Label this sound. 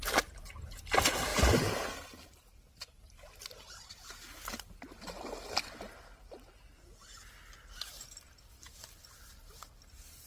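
fish splash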